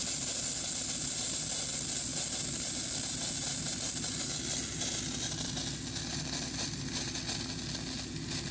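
Pop-up sprinkler head blowing out a hissing spray of compressed air and water, over the steady hum of a tow-behind air compressor's engine. The spray is still an air-water mix, so the zone is not yet fully cleared of water. The sound gets somewhat quieter from about five and a half seconds in.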